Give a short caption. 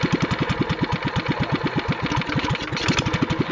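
Small Sumo Rato SR75M boat engine running at a fast, even chug.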